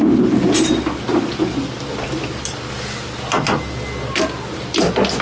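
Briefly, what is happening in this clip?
Kitchen clatter.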